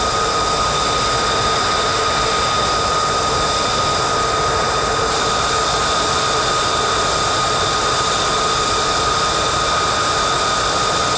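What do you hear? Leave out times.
F-35A fighter jets' Pratt & Whitney F135 engines running on the ground: loud, steady jet noise with a high-pitched whine.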